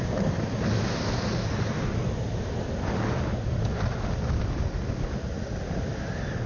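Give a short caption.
Wooden roller coaster train running along the track at speed, with heavy wind buffeting the microphone.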